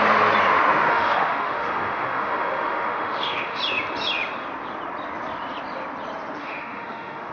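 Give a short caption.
A vehicle passes.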